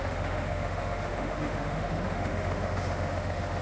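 Engine of the riverboat MV Adventurer II running steadily as the boat moves past, a constant low drone.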